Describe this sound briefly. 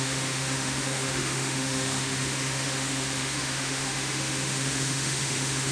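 Steady low electrical hum with an even hiss over it, unchanging throughout; no distinct handling clicks or knocks stand out.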